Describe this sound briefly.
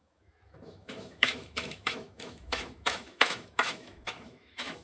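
British Longhair kitten digging in granular cat litter with its paws.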